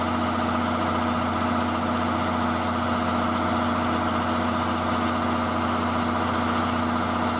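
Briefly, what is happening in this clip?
Standing D51 steam locomotive under steam, giving a steady mechanical hum and hiss with several steady tones.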